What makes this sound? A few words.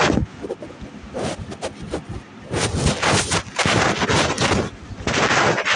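handling noise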